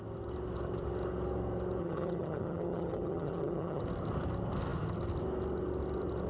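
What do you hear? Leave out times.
Engine of a 1968 Ford Bronco off-road race truck running steadily at speed on a dirt track, heard from inside the cab with knocks and rattles from the rough ground.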